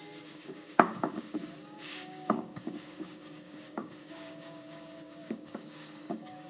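Long thin wooden rolling pin rolled back and forth with a sheet of homemade phyllo dough wrapped around it on a floured counter: a soft rubbing broken by several sharp wooden knocks, the loudest about half a second in and another about two seconds in.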